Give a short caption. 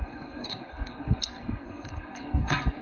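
Handmade Filipino balisong (butterfly knife) being opened by hand: irregular sharp metallic clicks and clacks as the latch is worked and the brass-capped handles swing apart from the blade.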